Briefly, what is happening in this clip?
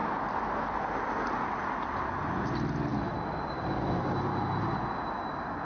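Brabus B63-620, a tuned Mercedes-AMG G 63 with a twin-turbo V8, pulling away through city traffic.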